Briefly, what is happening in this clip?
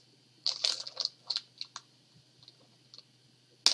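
Light clicks and crinkles of plastic being handled: a plastic sleeve holding small bags of diamond-painting drills.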